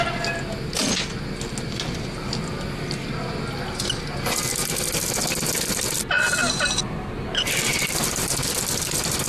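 Drinking fountain being worked by hand: a short squeak and a sharp click, then the water jet hissing and splashing into the basin. The jet stops briefly twice, with squeaks of the valve, and comes back on.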